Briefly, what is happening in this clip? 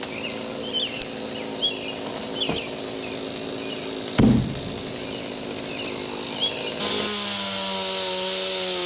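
Two-stroke chainsaw running in several spells, revving up to a steady high pitch while cutting and dropping back between cuts. Sharp knocks sound in between.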